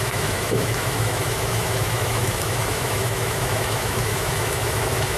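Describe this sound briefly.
Sliced carrots, onion and dill frying in oil in a pan, giving a steady sizzling hiss with a few faint pops.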